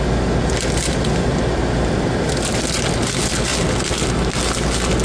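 Clear plastic packaging crinkling in short irregular bouts as a sleeve of bagged diamond-painting drills is handled and squeezed.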